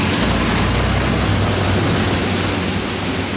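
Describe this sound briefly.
A car running as it drives by, over the rush of surf and wind, the sound fading steadily away.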